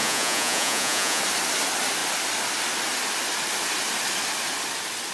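Small waves washing up a sand beach, a steady wash that slowly fades.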